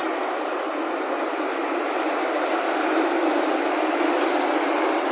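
Road traffic moving slowly: a fire engine's engine with a car and a motorcycle passing, a steady blend of engine and tyre noise that grows a little louder about halfway through.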